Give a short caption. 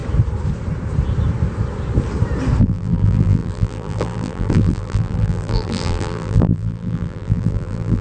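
Wind rumbling on the microphone, with scattered sharp thuds of gloved punches landing during boxing sparring.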